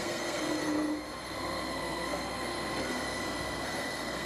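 1602 metal lathe running at about 1500 spindle rpm, its motor driven at 100 Hz, with a steady high whine as a carbide insert takes a light finishing pass on a bar. The pass leaves a poor surface finish, which the turner puts down to either vibration or runout.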